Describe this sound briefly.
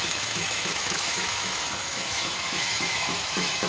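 A motorised water pump running steadily, pumping water out of the well through a hose, with water gushing from the outlet pipe.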